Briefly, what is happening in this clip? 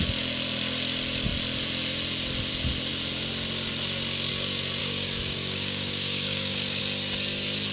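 Seagull Decathlon 120 RC tow plane's engine running steadily on the ground at an even pitch, with a strong hiss from the propeller over the engine note.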